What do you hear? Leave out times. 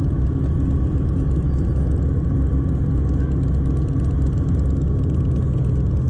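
Steady low rumble of diesel truck engines running, with a constant engine hum.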